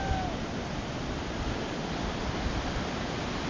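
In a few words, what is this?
ocean waves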